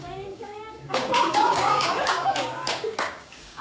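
Hand clapping: a quick run of about ten claps over two seconds, about four or five a second, with a young voice speaking alongside.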